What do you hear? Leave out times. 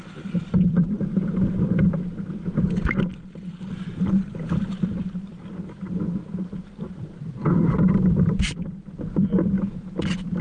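Choppy water rushing and splashing against a kayak's hull as it moves along, with scattered sharp knocks and splashes against the boat.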